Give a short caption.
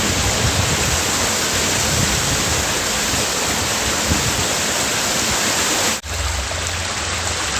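Small mountain stream rushing over rocks into a pool.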